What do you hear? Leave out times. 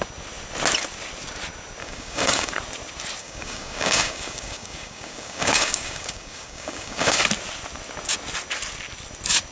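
A large Busse custom knife chopping into standing saplings.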